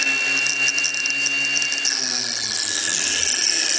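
Two Ryobi 18 V cordless angle grinders running with no load. A high whine holds at full speed, then falls away from about two seconds in as one grinder is switched off and spins down. The other runs on at a steady, lower pitch.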